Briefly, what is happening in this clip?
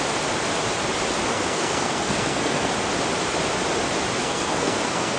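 Strong wind buffeting the microphone over choppy, wind-whipped water.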